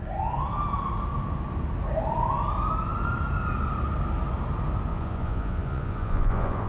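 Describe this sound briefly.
Police siren wailing over a steady low rumble: two rising wails.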